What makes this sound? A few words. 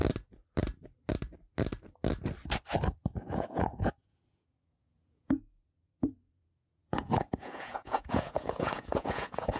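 tapping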